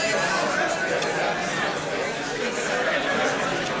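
Audience chatter in a hall: many people talking at once, a steady murmur of conversation with no single voice standing out.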